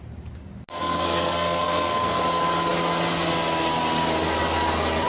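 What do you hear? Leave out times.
Backpack motorized mist blower's small two-stroke engine running steadily at high speed, blowing insecticide mist through its tube with a loud rush of air and a steady high whine.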